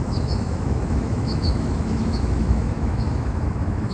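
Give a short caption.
Outdoor ambience: a steady low rumble.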